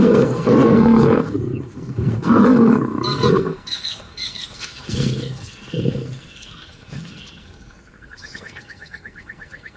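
Two male lions fighting, growling and roaring in loud bursts for about four seconds, then a few quieter growls as the scuffle breaks off.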